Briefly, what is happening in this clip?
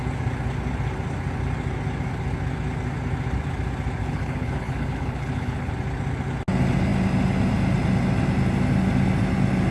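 Diesel engine of a Freightliner Columbia truck (Detroit Series 60 six-cylinder) running steadily while it powers the Hiab knuckleboom crane's hydraulics as the boom extends.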